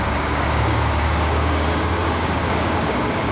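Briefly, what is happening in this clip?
JR Shikoku 1000 series diesel railcar pulling out of the station.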